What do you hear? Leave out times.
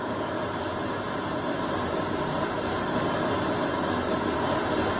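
Pink noise test signal played through a mixer channel and speaker.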